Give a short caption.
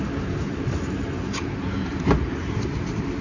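Trading cards and a pack being handled on a table mat: a few soft clicks and shuffles.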